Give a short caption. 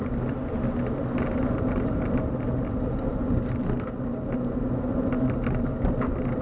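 Riding noise picked up by a camera mounted on a moving bicycle: wind rumbling on the microphone and road rumble, with many small knocks and rattles from the mount.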